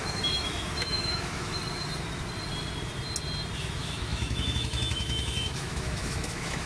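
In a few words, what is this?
road traffic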